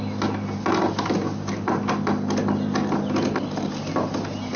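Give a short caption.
Irregular clicks and taps of metal mounting straps and screws as two wall switches and a receptacle are worked into a plastic three-gang electrical box, over a steady low hum.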